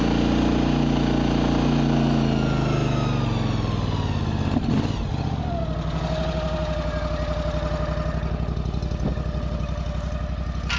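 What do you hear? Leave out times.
Shed mover's engine running steadily under way.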